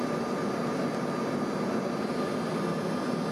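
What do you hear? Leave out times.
Steady cabin noise inside an Embraer ERJ-135 regional jet on approach: the rush of air and the drone of its rear-mounted Rolls-Royce AE 3007 turbofans, with a thin steady whine on top.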